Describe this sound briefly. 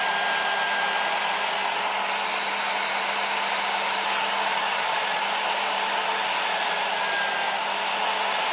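Electric drill running steadily with a polishing wheel on it, a steel bolt held against the spinning wheel and buffed with metal polish: an even motor whir with a low hum.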